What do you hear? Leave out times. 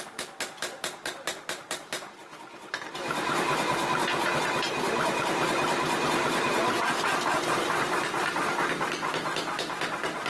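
Mechanical power hammer pounding a red-hot iron blank flat into a brick trowel blade.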